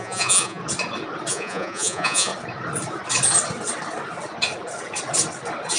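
Plastic piping bag crinkling in the hands as melted chocolate is squeezed out of it: a string of irregular small crackles.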